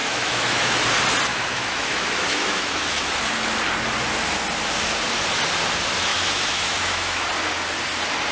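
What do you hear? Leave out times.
Wuppertal Schwebebahn suspension railway car coming along its overhead steel rail and passing overhead, mixed with street traffic below. It is a steady rushing noise with low hums that shift in pitch.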